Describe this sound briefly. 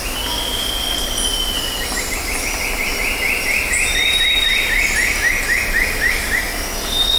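Rainforest birds calling over a steady high insect drone.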